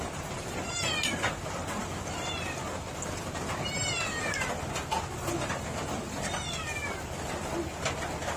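An animal calling four times, each call a short falling cry.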